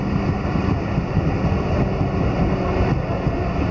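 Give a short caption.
Tokyu Oimachi Line electric commuter train running at speed, heard from inside the passenger car: steady rumble of wheels on the rails with a low motor hum.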